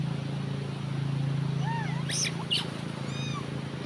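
Wild long-tailed macaques calling: short high squeaks and arched chirps come in from about halfway through, over a steady low hum.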